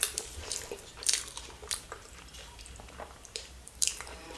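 Chewing and eating sounds from a full mouthful of white rice eaten by hand, with scattered short clicks over a low steady hum.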